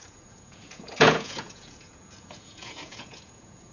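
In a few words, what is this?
ignition coil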